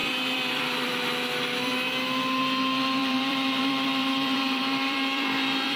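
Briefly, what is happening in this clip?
Electric mixer grinder running at a steady speed with a steady whine, its small steel jar grinding chutney.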